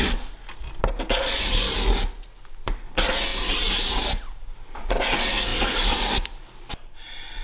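Cabinet scraper cut from an old bandsaw blade, flexed between the thumbs and pushed along a wooden board in four long scraping strokes, each about a second long. A freshly turned burr is lifting fine shavings.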